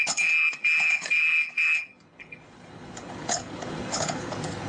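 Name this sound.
fire alarm horn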